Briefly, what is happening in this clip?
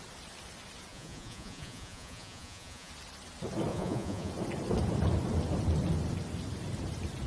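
Steady rain falling through a thunderstorm, with three peals of thunder.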